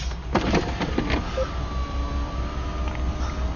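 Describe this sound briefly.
Distant freight train led by EMD diesel locomotives crossing a bridge: a steady low rumble.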